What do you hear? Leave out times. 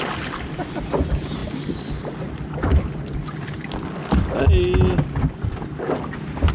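Bass-boat bow trolling motor holding a steady low hum while an angler casts and reels from the front deck, with scattered light clicks and knocks of rod, reel and feet on the deck.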